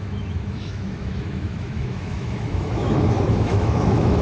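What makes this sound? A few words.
train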